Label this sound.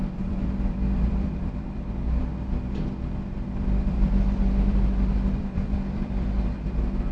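ambient hum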